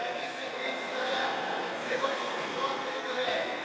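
Indistinct chatter of many voices echoing in a large sports hall, steady, with no single voice standing out.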